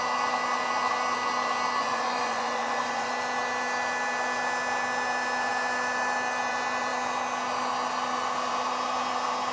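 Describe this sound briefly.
Electric heat gun switched on and running steadily, a rush of blown air over a steady motor hum, as it shrinks heat-shrink crimp connectors on wiring.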